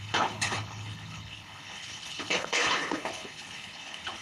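A spatula stirring chicken pieces in a nonstick pan of cooking liquid, over a low sizzle. There are sharp scrapes and knocks about a third of a second in, and again in a cluster near three seconds.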